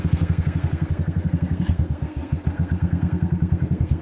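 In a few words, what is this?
motorcycle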